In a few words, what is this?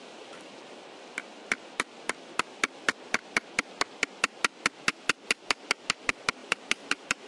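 tapping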